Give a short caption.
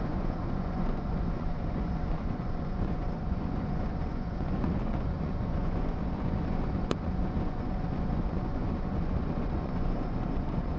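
Kawasaki Versys 650 parallel-twin engine running at a steady highway cruise, heard under heavy wind and road rush.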